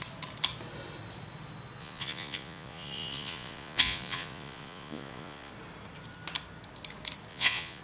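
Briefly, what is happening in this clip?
Spiral seashell being nipped apart with metal cutting pliers: a series of sharp cracks and snaps as pieces of the shell break off, about eight in all.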